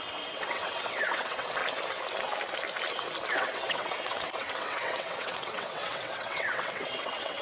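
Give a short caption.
Boal fish curry boiling in an iron karahi: a steady fine bubbling and spitting.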